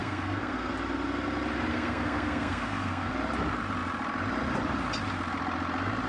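The engine of a wrecked 2012 Dodge Ram 3500 dually pickup runs steadily at idle as the truck creeps forward at low speed toward a trailer.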